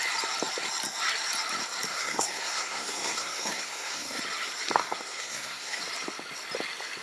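Small waves lapping against a boat's hull: soft, irregular pats and clicks over a steady hiss.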